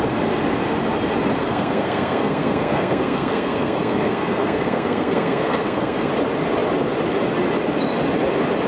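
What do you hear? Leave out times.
ICF passenger coaches rolling steadily past on the near track: a continuous rumble with the wheels clattering over rail joints and faint high-pitched tones above it.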